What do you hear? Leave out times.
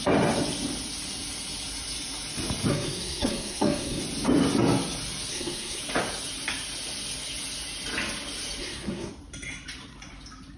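Dishes being handled: scattered knocks and clinks of plates and cutlery.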